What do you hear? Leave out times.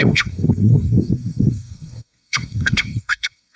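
A mouth-blown junglefowl caller imitating junglefowl calls.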